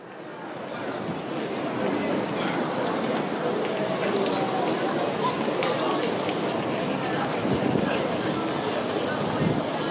Oxford, Oxfordshire, Reino Unido - Bonn Square
Bonn Square is a dynamic public space located in the centre of Oxford